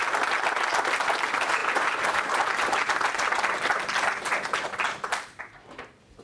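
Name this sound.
audience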